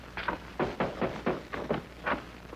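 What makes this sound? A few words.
knocks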